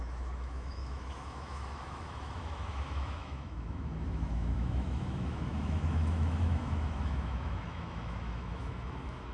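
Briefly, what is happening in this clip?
HVLP spray gun spraying ACF50 anti-corrosion fluid.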